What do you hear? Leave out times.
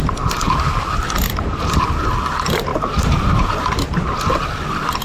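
Small fishing boat at sea: a steady low rumble with a continuous, slightly wavering mid-pitched hum, and scattered light clicks and knocks.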